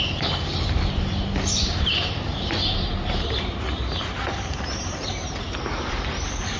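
Small birds chirping and calling outdoors in short, repeated high notes, with arched, sweeping calls in the second half, over a steady low hum that fades out about halfway through.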